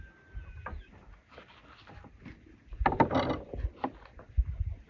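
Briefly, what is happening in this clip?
Knife cutting vegetables on a wooden chopping board: scattered clicks and taps of the blade on the board.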